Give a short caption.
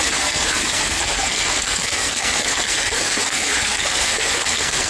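Shallow rocky mountain creek, water trickling and splashing over stones in a steady rush.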